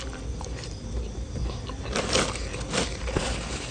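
A person chewing and biting food close to the microphone, with irregular wet smacks and crunches. The loudest come a little over two seconds in and at about three seconds.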